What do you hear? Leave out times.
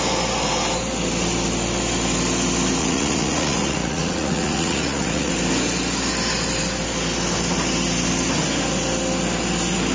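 SANY SY215C hydraulic excavator's diesel engine running steadily under load as the boom and bucket dig, heard from inside the cab.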